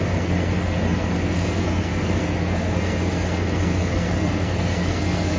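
Chevrolet car engine idling steadily with the air conditioning running, a constant low drone. About a second in, a faint high hiss joins it as air and refrigerant are bled from the gauge manifold's charge hose.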